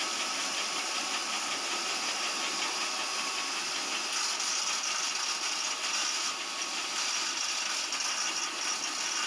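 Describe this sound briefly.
A 2-in-1 chaff cutter and cattle feed grinder running steadily while it grinds feed into fine powder. It makes a loud, even mechanical noise with a steady high whine and a light rattle.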